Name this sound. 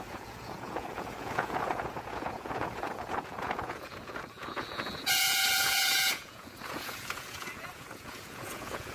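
vehicle horn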